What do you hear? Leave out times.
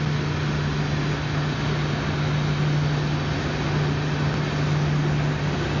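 A ferry's engine machinery running with a steady low hum over a wash of mechanical noise.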